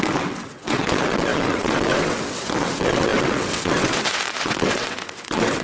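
Röder Alpha Centauri compound fireworks battery firing: a rapid string of sharp launch reports and star bursts over a steady hiss. A fresh surge of shots comes about half a second in, after a short dip.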